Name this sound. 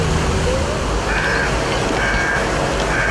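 crow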